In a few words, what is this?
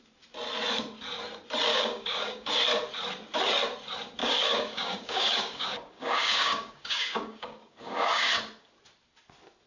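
hand plane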